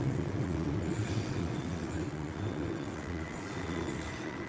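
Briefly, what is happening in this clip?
Lausanne M1 light-metro train pulling out of the station.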